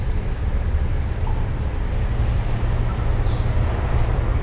Kupiškis, Lithuania, under the bridge
Standing under the bridge
Kupiškio rajono savivaldybė, Panevėžio apskritis, Lietuva, September 2022